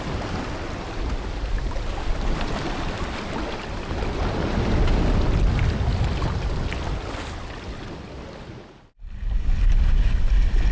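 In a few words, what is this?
ocean waves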